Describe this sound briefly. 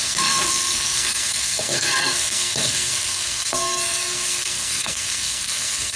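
Chopped onions, bell peppers and parsley frying in melted butter in a cast-iron pot, a steady sizzling hiss.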